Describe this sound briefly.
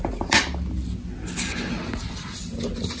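Paper flour bag rustling and crinkling as flour is tipped into a Thermomix's steel mixing bowl, with scattered sharp clicks and knocks of handling. A couple of short noises come first.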